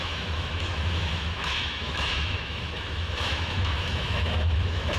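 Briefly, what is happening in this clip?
Ice hockey play on the rink: skate blades scraping the ice and sticks and puck clacking in several short sharp hits over a steady low rumble.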